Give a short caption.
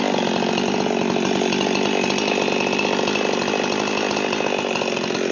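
Jonsered two-stroke chainsaw running at high revs while cutting wood.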